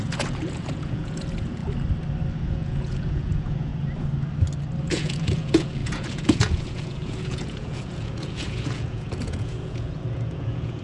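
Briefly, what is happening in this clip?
A boat's motor hums steadily. Over it come several sharp knocks and rattles as a landing net is brought aboard and a cisco is handled in the mesh.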